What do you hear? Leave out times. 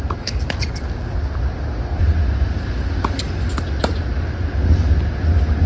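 Tennis rally on an outdoor hard court.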